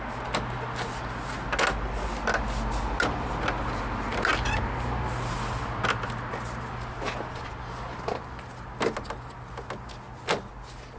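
Plastic GP3 front grille clicking and knocking against the Mini's front bumper as it is handled and lined up on its clips: a string of irregular sharp clicks and taps, a few louder knocks about two and a half to four and a half seconds in and one near the end.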